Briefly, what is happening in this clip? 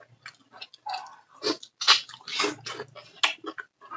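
Close-miked eating of mutton curry by hand: chewing and wet mouth sounds with many quick sharp smacks and clicks, biting into a bone-in piece of mutton.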